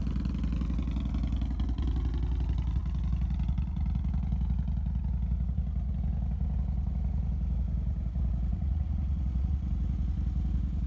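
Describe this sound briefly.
2013 Harley-Davidson Dyna Wide Glide's air-cooled Twin Cam 103 V-twin idling steadily, with no revving.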